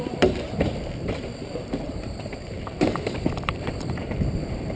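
Inline skate wheels rolling and striding on a hard outdoor sport-court surface, a low rolling rumble close to the microphone. Scattered sharp clacks come through it, the loudest about half a second in and again about three seconds in.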